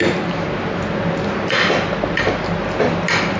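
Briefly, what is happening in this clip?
Fork clinking and scraping against a glass baking dish as a rice mixture is spread out, with four sharp clinks.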